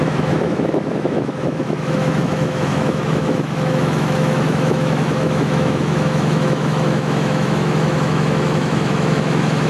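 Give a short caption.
A boat's engine drones steadily as it crosses the sea, with a rushing wash of water and wind.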